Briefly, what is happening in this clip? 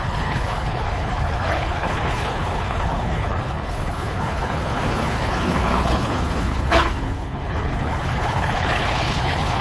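Wind and road noise from a moving motorbike, with a steady low rumble and the swelling noise of other vehicles passing several times.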